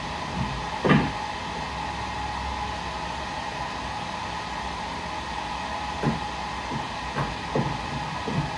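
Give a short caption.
Scattered light knocks and bumps of a person shifting about on a wooden bed platform.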